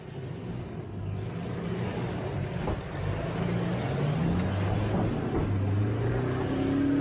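A 4x4's engine working hard in four-low, second gear, revving up and down as it climbs a rocky off-road obstacle and growing louder. A few sharp knocks come through partway in.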